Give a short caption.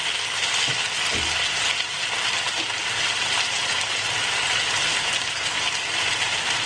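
Jerk-marinated steak frying in hot oil in a non-stick pot.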